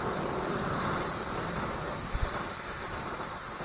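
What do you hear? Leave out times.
Oxy-acetylene torch flame hissing steadily while preheating a cracked cast iron casting for brazing.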